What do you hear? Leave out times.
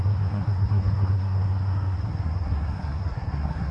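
Steady high-pitched insect drone over a constant low rumble.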